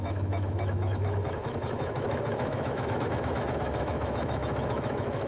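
Computerized embroidery machine stitching out a decorative design in its hoop: a fast, steady run of needle strokes.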